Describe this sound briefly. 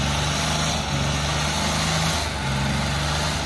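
John Deere and Sonalika tractor diesel engines at full throttle, labouring against each other in a tug-of-war.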